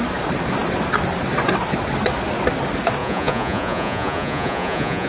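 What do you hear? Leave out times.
Steady rush of running stream water, with a handful of sharp clicks or knocks.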